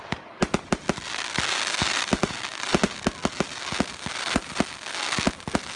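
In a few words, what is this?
fireworks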